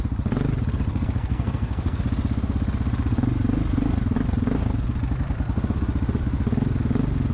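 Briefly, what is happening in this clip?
Sport ATV engine running close to the microphone while riding a dirt trail, its pitch rising and falling with the throttle.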